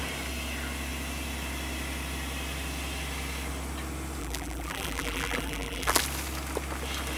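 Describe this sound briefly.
Caterpillar 320 hydraulic excavator's diesel engine running steadily under load while it scoops and dumps backfill, with a few sharp knocks from the work.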